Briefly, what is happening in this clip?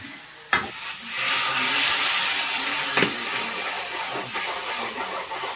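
A metal ladle clinks and scrapes in a wok of roselle leaves and fish frying with a faint sizzle.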